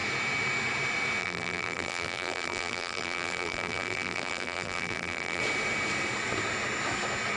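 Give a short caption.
Vacuum motor running steadily with a high, even whine and a rush of air as it sucks leaves out of an old air-conditioning condenser.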